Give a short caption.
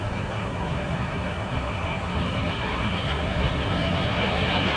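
Jet airliner engine noise.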